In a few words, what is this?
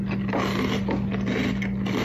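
chewing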